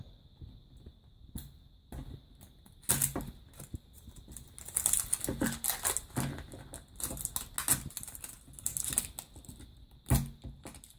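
Plastic wrapping crinkling and tearing as it is peeled off a plastic surprise-toy capsule, with irregular rapid clicks and rustles. The handling is sparse at first and gets busier from about three seconds in.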